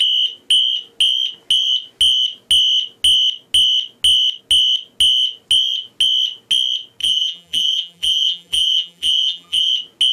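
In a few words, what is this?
fire alarm horn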